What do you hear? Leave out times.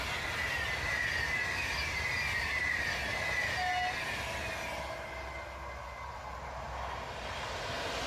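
Three electric trains passing at speed on an electrified main line, one after another. First a regional electric multiple unit rushes past.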